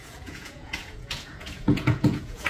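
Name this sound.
paint roller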